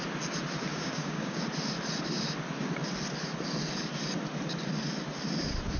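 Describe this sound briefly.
A square pastel stick (Sakura Nouvel Carré Conté crayon) scratching across sketchbook paper in short, irregular strokes.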